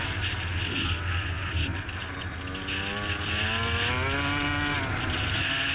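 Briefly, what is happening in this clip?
Yamaha YZ125 single-cylinder two-stroke engine running under way.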